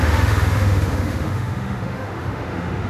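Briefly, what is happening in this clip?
Street traffic.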